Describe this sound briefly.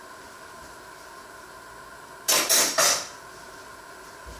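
Metal cutlery clattering as spoons and forks are set down onto a pile of cutlery on a wooden board.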